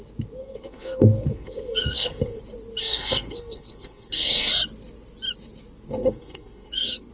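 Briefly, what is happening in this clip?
Barn owls struggling in a wooden nest box.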